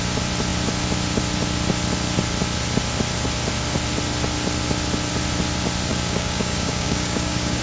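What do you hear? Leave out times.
Super-8 film projector running.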